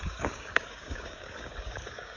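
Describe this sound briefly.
A creek running, heard faintly, with wind rumbling on the microphone in uneven gusts and a few faint clicks.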